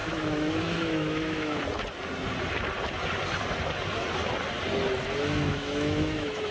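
Side-by-side UTV engine running under load on sand dunes, its note wavering up and down in two stretches, early on and again past the middle, over a steady rush of wind and driving noise.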